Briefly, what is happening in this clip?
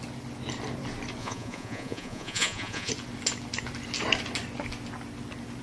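Kittens playing: faint, scattered scratching and scuffling of paws and claws on carpet and floor.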